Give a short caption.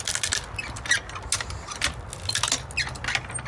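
Hi-Lift farm jack being worked by its handle, its steel climbing pins clacking on the notched bar with each stroke as it presses a log against a splitting wedge.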